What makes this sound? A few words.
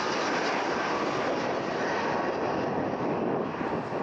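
jet airliner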